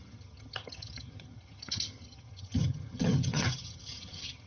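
Fishing line and a small metal swivel being handled as a figure-eight knot is pulled tight: a few faint ticks, then a louder burst of clicks and rubbing about three seconds in.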